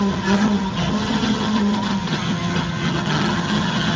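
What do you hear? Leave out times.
A race car's engine heard from inside the cockpit at racing pace. Its pitch climbs under throttle and drops sharply at gear changes and braking, over and over as the car laps the circuit.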